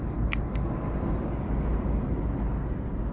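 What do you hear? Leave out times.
Wind buffeting the microphone as a steady low rumble.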